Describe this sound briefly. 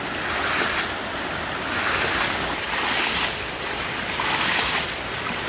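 Hydraulic ram pump with a PVC body and stainless-steel air chamber running.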